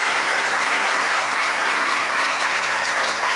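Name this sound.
applause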